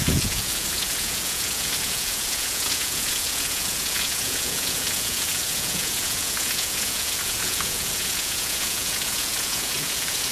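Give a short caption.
Steady hiss of falling rain.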